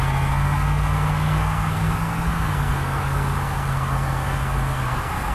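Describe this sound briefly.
Steady traffic on a busy urban road, a continuous rumble of tyres and engines.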